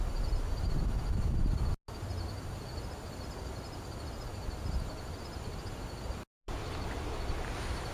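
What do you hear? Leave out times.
Night insects chirping in a steady, evenly pulsing rhythm over low rumbling wind buffeting the microphone.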